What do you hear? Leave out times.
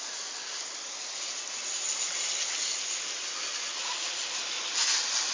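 Garden hose spray nozzle spraying water onto a mountain bike to rinse off the bike cleaner.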